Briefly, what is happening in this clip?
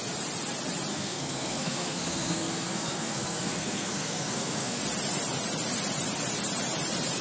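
Flash-flood torrent rushing down a swollen mountain stream: a loud, steady noise of churning muddy water.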